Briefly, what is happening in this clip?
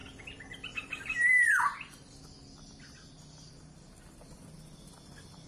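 Bird calling in an aviary.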